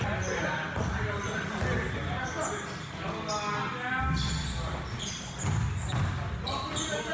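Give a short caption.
Pickup basketball game in a large echoing gym: a basketball being dribbled on the indoor court in repeated bounces, with short high sneaker squeaks and players' voices calling out.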